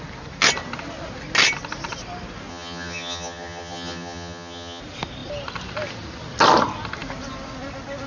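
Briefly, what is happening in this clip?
Crisp snaps of fresh drumstick (moringa) pods being cut on an upright boti blade, about six spread over the stretch. Two of them carry a short metallic ring, fitting pieces dropped into a steel plate.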